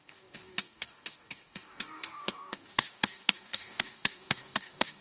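Hands slapping a ball of bread dough back and forth between the palms to shape it, in a quick run of sharp slaps, about four a second.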